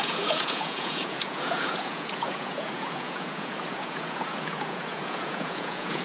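Shallow creek water flowing as a steady, faint rush, with a few faint ticks.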